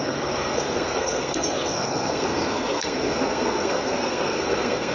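Creek water rushing steadily through a small spillway channel, with two sharp clicks, about a second and a half apart, the second one louder.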